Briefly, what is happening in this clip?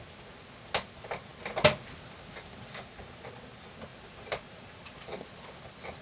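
Gambian pouched rats moving about in a wire cage: faint, irregular light clicks and taps.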